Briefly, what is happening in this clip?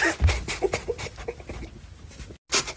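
A man's stifled laughter: rapid, breathy snorts and pants forced out through pursed lips and nose as he tries to hold in a laugh.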